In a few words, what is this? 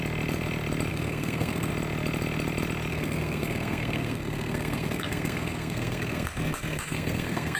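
small engine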